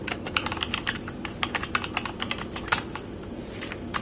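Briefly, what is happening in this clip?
Computer keyboard typing: faint, irregular keystroke clicks in quick runs.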